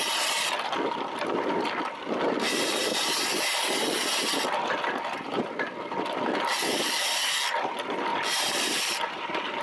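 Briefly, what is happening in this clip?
Wind rushing over a helmet-mounted camera and road-bike tyres rattling and crunching over a dirt road on a fast descent.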